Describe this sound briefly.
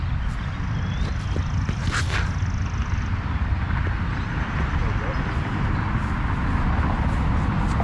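Outdoor background noise: a steady low rumble.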